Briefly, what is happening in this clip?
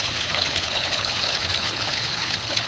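Water pouring in a heavy stream from a plastic can and splashing into the plastic inner liner of an old refrigerator box as it fills.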